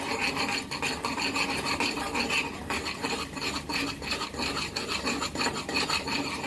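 Steel spoon scraping and stirring thick caramelised sugar syrup around a metal kadai: a continuous rasping scrape with many small clicks of metal on metal, starting with a sharp knock of the spoon. The syrup has just reached the ready stage.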